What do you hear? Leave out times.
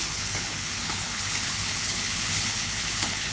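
Chicken pieces sizzling in a pan of hot oil and soy sauce as a spatula stirs them.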